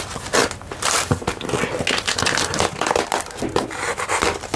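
Cardboard shipping carton being handled and opened by hand: irregular crinkling, rustling and tearing of cardboard and packing material, with a sharp click near the end.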